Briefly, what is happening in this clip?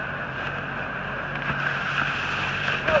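Ski rope tow running: a steady mechanical hum and whir of the moving tow rope, with some wind on the microphone.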